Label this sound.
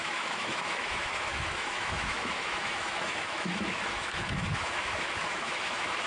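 running water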